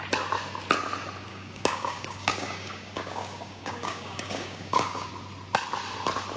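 Pickleball paddles striking a plastic pickleball in a rally: a string of sharp pops about half a second to a second apart, each ringing briefly in a large hall, over a steady low hum.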